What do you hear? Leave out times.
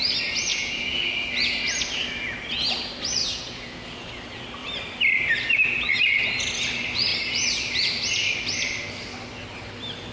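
Chirping animal calls.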